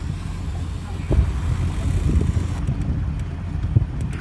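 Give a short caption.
Low, uneven rumble of a boat on the river, with wind buffeting the microphone.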